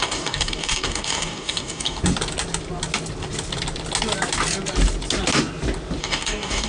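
Typing on a computer keyboard: irregular light clicks, with one sharper, louder click a little before five and a half seconds in.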